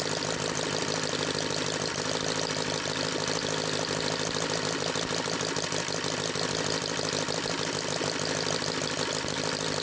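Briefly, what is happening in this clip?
L C Mason Mastiff 25cc horizontally opposed four-stroke model engine running steadily with a rapid, even firing beat.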